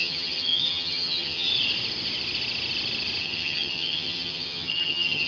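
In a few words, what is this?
animal calls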